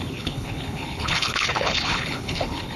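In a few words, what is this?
fish splash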